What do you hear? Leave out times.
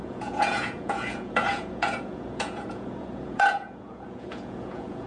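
A plastic spoon scraping and tapping the inside of a stainless steel saucepan.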